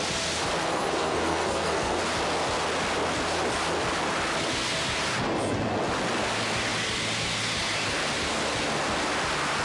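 Loud, steady rush of wind across the microphone during a skydive.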